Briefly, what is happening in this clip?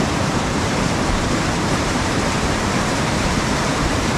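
A fast mountain river rushing over boulders and through whitewater rapids: a steady, loud rush of water with no let-up.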